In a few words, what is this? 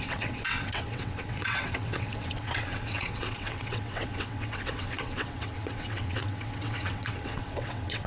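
noodle slurping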